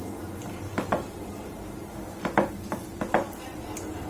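Close-miked hand eating: fingers mixing rice and curry on a plate, with a few soft, wet clicks in pairs, over a steady low hum.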